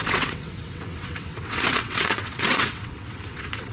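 A horse-training flag on a stick rustling in several short bursts as it is waved over and against a young horse's back to desensitize it.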